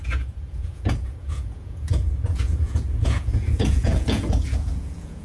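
Scattered light clicks and taps over a low rumble: handling noise from a handheld camera being moved around.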